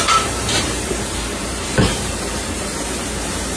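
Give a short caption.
Slider patties sizzling inside a closed Red Copper 5-Minute Chef electric cooker: a steady hiss with a few sharp pops of fat.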